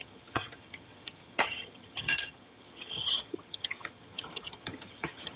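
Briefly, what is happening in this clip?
A toddler eating spaghetti with a blue plastic fork: scattered small clicks, taps and chewing sounds.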